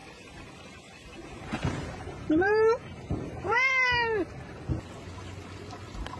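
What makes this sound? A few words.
cat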